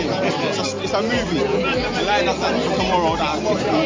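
Speech: a man talking close to the microphone, with other people chattering around him in a large room.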